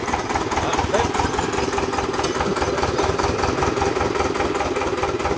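Small stationary engine of a well-drilling rig running steadily at idle, with an even, rapid knocking beat.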